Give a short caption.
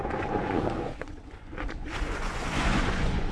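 Wind buffeting the microphone of an electric scooter riding fast down a leaf-covered dirt trail, a constant low rumble. The tyres roll over leaves and rough frozen ground.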